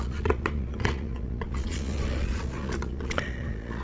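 A picture-book page being turned by hand: a faint paper rustle with a few small clicks.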